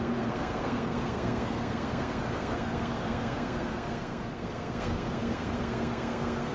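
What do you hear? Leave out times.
Steady mechanical drone with a strong low hum and faint higher tones that slowly rise and fall.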